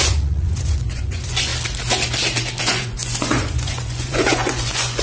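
Scissors cutting open a cardboard box, the cardboard scraping and rustling in repeated short bursts over a low steady hum.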